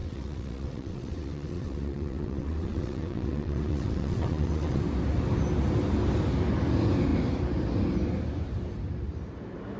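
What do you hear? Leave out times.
A JR Freight EH500 electric locomotive running along the platform track.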